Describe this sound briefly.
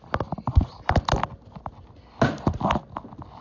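Irregular knocks and clatter of kitchen items being handled on a wooden cutting board, some in quick runs.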